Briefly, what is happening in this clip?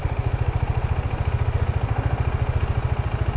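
KTM 390 Adventure's single-cylinder engine running under way.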